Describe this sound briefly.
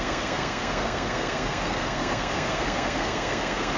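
Creek water rushing over rocks and small cascades.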